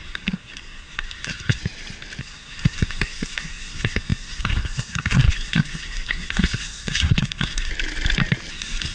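Santa Cruz V10 downhill mountain bike running fast down a dirt trail: a steady rush of wind and tyre noise, with frequent sharp rattles and knocks from the bike over bumps. The knocks grow denser about two and a half seconds in, and the heaviest come around five and a half and seven and a half seconds in.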